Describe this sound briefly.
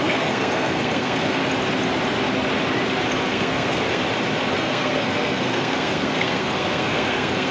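Small rice mill plant running: electric motors and milling machines give a loud, steady mechanical drone with a low hum.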